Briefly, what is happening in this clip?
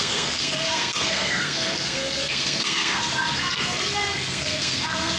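Hilsa curry bubbling and spattering in a karahi as mustard paste is stirred in with a metal spoon, with a few sharp clicks of the spoon against the pan.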